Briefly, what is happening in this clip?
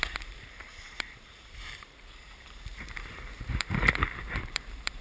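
Snowboard sliding and scraping over packed snow on a downhill run, with wind rumbling on the microphone.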